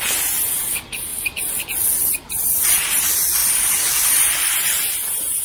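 Aerosol spray can of adhesive promoter spraying a hiss, first in several short bursts, then in one longer spray of about three seconds that fades near the end.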